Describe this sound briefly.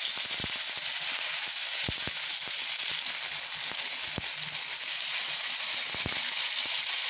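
Masala-marinated sheela (barracuda) fish frying in hot oil in a pan: a steady sizzle that starts as the fish goes into the oil, with a few sharp pops.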